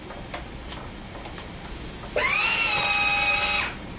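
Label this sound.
vacuum sealer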